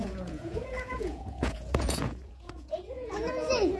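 Young children's voices calling and chattering as they play, with a few brief knocks about two seconds in.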